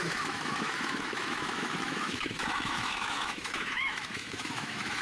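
Skateboard wheels rolling over paving slabs, clacking rhythmically across the joints, with two sharper knocks of the board around the middle.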